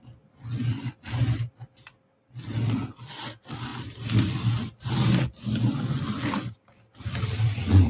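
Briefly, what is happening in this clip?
Fingers rubbing and pressing a plastic straightedge along rows of resin diamond-painting drills on the canvas.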